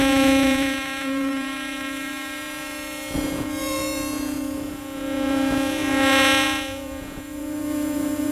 City of Brussels, Belgium - Telephone pick-up recording of Metro ride, escalator, and ticket validation machine
Listening to the Metro from Port de Namur to Arts-Loi using a very cheap telephone pick-up coil, and therefore hearing only the electromagnetic waves along this trajectory. The beeps at the end are from when I put my ticket into the ticket validating machine. Mono recording, with telephone pick up coil plugged into EDIROL R09